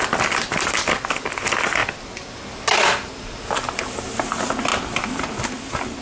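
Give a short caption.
A bag of dry malt extract crinkling and rustling in stretches as it is handled and emptied into the brew pot, with a few sharp knocks.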